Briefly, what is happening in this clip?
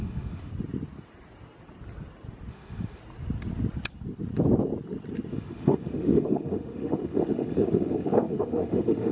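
Wind rumbling on a handheld camera's microphone.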